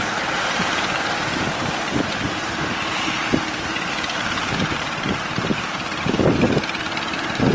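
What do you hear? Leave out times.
Wash of breaking surf with gusts of wind buffeting the microphone, and a faint steady engine hum underneath from motorized fishing boats.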